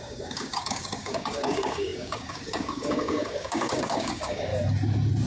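Metal utensils and wire fry baskets clicking and clinking against steel pots, in quick irregular taps. About five seconds in, a much louder low rumble starts up.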